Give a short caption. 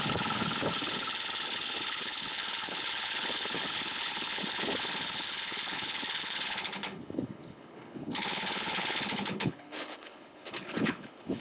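Pneumatic-driven hydraulic jacks of a boat lift running on compressed air, a loud steady hiss and buzz of the air-driven pumps working as the boat is raised.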